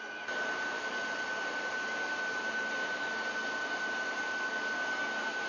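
A parked Kintetsu Urban Liner electric train's auxiliary equipment and air-conditioning blowers run as a steady hiss with a constant high whine. The sound steps up louder about half a second in.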